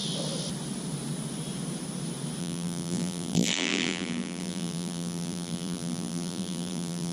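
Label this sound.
rifle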